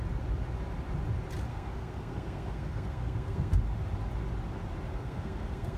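Car cabin noise while driving: a steady low road and engine rumble, with a brief knock about one and a half seconds in and a louder one near four seconds.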